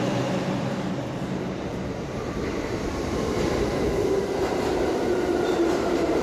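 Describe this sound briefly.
New York City subway trains: a (2) express train of R142 cars runs through on the express track while a (1) local train of R62A cars pulls into the station, its motor whine falling in pitch as it brakes.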